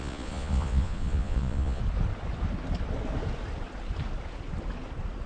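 Wind buffeting the microphone in an uneven low rumble, with sea swell washing against the rocks.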